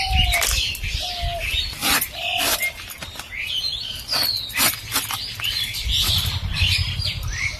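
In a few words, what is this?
vegetable cutting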